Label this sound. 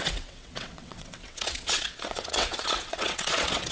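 card pack wrapper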